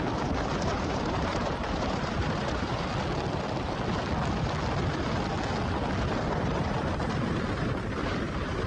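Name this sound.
car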